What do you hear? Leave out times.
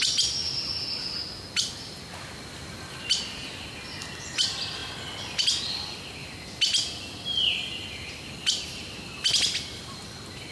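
Birds singing and calling at fairly low level.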